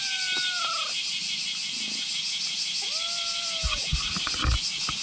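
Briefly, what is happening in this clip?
Cat meowing over and over.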